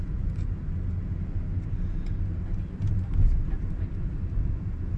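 Road and engine noise inside a moving car: a steady low rumble, briefly louder about three and a half seconds in.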